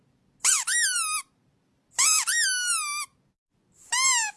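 Kitten meowing: three high-pitched meows, each rising then falling in pitch, spaced about one and a half to two seconds apart, with a fourth starting at the very end.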